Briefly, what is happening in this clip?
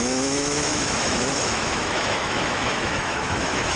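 KTM EXC 300 two-stroke single-cylinder enduro motorcycle engine being ridden hard, its revs rising and falling again and again with throttle and gear changes, over a constant rush of wind and track noise.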